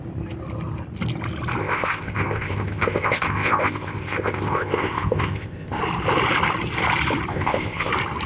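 Shallow water splashing and sloshing as someone wades barefoot and reaches into it by hand. It starts about a second in, breaks off briefly past the middle, then resumes.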